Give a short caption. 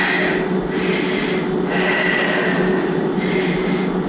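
A person breathing hard under exertion while working a resistance band.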